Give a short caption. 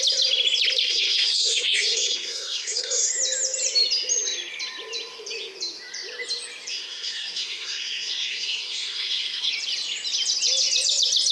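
Several songbirds singing and chirping together.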